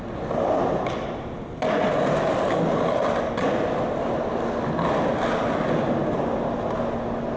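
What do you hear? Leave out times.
Skateboard wheels rolling on concrete, with about half a dozen sharp clacks of the board striking the concrete at intervals.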